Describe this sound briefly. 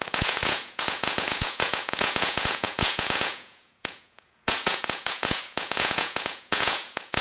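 Cracker Barrel firework going off: a rapid, unbroken barrage of firecracker bangs.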